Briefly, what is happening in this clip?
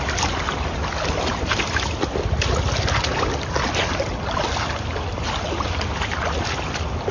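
Rubber boots wading through ankle-deep running seawater over stones, with repeated small splashes and crunches, over a steady rush of water and a low wind rumble on the microphone.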